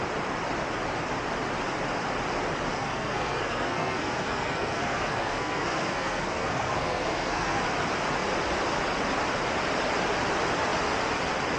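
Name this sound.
water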